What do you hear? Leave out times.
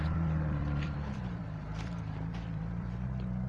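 Off-road trial truck's engine revving hard in deep mud.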